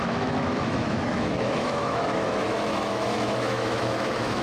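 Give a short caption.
A pack of dirt-track stock cars racing, many engines running hard together, their pitches rising and falling as the cars go around the oval.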